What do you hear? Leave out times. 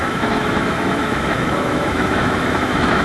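Motorcycle running at a steady cruising speed, with a constant rush of engine and road noise.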